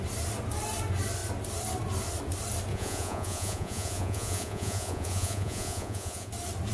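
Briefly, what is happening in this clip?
Neixo A3 DTG flatbed printer printing on a T-shirt: the printhead carriage shuttles back and forth over a steady low motor hum.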